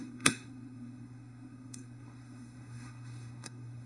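Two sharp clicks about half a second apart from the switches and knobs of a B&K tube tester, then two faint ticks, over a steady low electrical hum.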